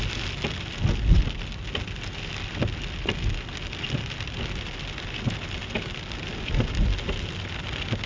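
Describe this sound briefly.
Heavy rain beating steadily on a moving car's windscreen and roof, heard from inside the car, with a few low thumps now and then.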